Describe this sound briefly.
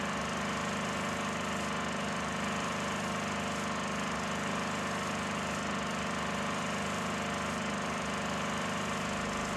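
16mm film projector running with a steady mechanical whirr.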